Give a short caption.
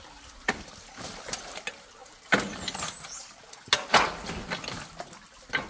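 Water sloshing and trickling around a person wading at a culvert mouth while sticks are raked out of a beaver-dam clog, with irregular sharp knocks and clatters of wood and the rake.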